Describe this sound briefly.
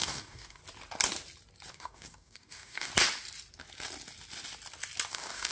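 Clear plastic shrink-wrap being torn and peeled off a cardboard trading-card box, crinkling and crackling irregularly.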